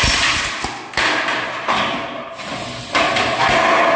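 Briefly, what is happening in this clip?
Tin snips cutting galvanized perforated metal angle bead, the metal strips clinking and rattling as they are handled.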